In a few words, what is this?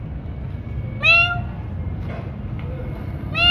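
cat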